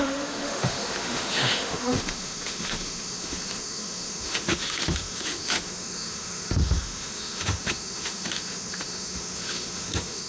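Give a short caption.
Honey bees buzzing steadily around an opened hive.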